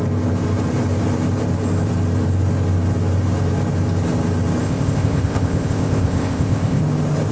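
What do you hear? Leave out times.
Heavy grab rig's engine running with a steady low drone while it winches a cable-hung hydraulic clamshell grab up out of a slurry trench.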